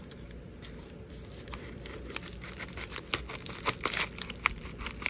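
Scissors cutting open a padded bubble mailer, with quick snips and crinkling of the envelope that are sparse at first and come thick from about halfway in.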